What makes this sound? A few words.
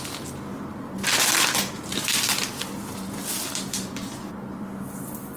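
tap water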